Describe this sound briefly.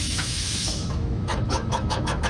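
10 mm socket ratchet wrench clicking rapidly and evenly as it tightens the fender's mounting bolts.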